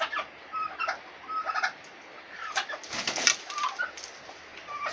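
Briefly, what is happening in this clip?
Chickens clucking in short, repeated calls, broken a few times by loud bursts of wing-flapping as a tom turkey and a rooster fight.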